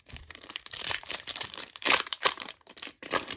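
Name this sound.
card pack wrapper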